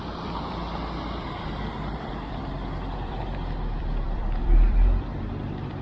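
Steady low rumble of outdoor background noise, with a brief, heavier low buffet about five seconds in.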